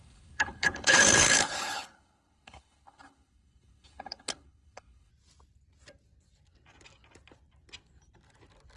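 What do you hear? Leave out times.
Metal tool and parts noise as the driven pulley of a go-kart's 30 series torque converter is taken off its jackshaft.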